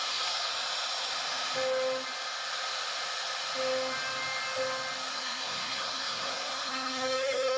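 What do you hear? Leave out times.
CNC router spindle running at speed with a steady whine as its router bit cuts into a wooden panel.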